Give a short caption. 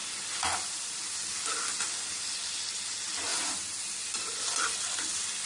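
Fried cauliflower florets being stirred into sizzling onion, capsicum and sauce in a frying pan: a steady sizzle.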